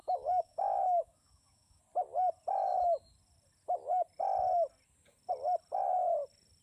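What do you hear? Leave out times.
Spotted dove cooing: repeated phrases of a few low, bending coo notes.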